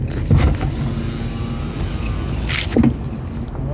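Steady low rumble of a car heard from inside the cabin while driving, with a light knock about half a second in and a brief rustle and knock around three seconds in.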